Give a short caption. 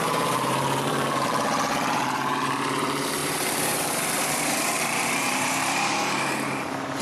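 Exhaust from several hot-rodded cars, a C7 Corvette, a Chevy Nova and a Chevelle, pulling out one after another and accelerating away. Engine pitch climbs and drops again and again as they rev.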